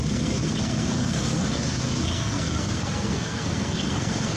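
Steady low outdoor background rumble, with faint short high chirps repeating about every second and a half.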